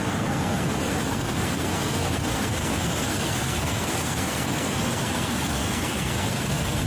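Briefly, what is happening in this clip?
Wind blowing through palm fronds: a steady rushing noise, with a low, uneven rumble of wind on the microphone.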